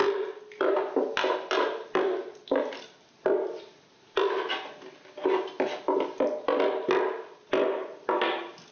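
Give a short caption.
Wooden spatula scraping and knocking inside a plastic Vita-Mix blender jar, scraping out thick blended guacamole.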